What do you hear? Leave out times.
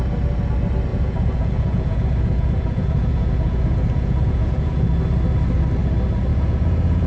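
Harley-Davidson V-twin motorcycle engine running at road speed, heard from the rider's own bike.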